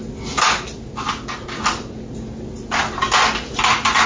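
Small plastic toy parts clicking and knocking against each other: a few light, scattered knocks, with a quicker run of clicks near the end.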